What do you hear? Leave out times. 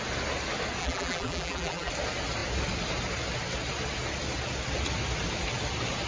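Steady, even rushing hiss of stormy weather outdoors, with no thunder or other distinct sounds.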